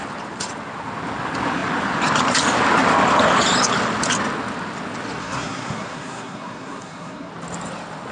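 A car passing by on the road over the bridge, its tyre and engine noise rising to a peak about two and a half to three and a half seconds in and then fading away.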